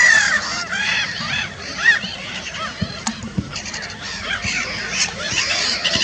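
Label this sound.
waterbirds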